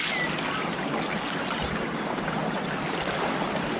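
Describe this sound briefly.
Small waves lapping at the loch shore.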